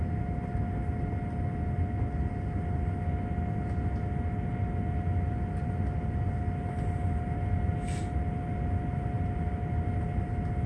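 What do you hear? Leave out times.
Steady cabin noise of a Boeing 787-9 climbing after takeoff: a low, even rumble of the engines and the air rushing past.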